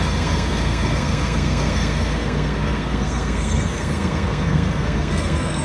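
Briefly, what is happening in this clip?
Inside a Scania L113CRL city bus under way: its rear-mounted 11-litre straight-six diesel running steadily with a faint steady whine, and several short air hisses.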